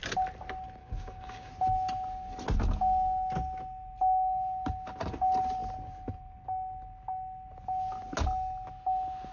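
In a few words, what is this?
vehicle chime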